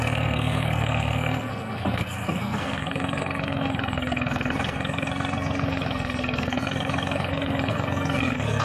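Mini tractor running with a steady engine-like hum. The low hum drops away about two seconds in, and a steadier, higher tone holds from about three seconds to near the end.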